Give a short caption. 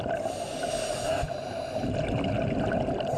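Scuba diver breathing through a regulator, recorded underwater.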